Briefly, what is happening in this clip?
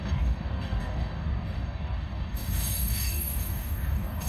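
Covered hopper cars of a slow-moving freight train rolling past with a steady low rumble.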